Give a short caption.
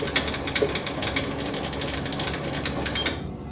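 SIEG SC4 mini lathe running, its spindle turning a threading pass on a brass workpiece.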